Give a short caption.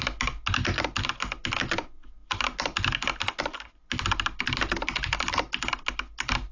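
Typing on an IQUNIX F97 Hitchhiker mechanical keyboard with stock TTC ACE linear switches and PBT KDA-profile keycaps.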